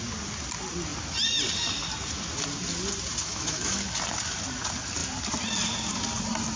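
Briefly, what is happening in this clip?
A few short, high squeaky animal calls over a faint outdoor background.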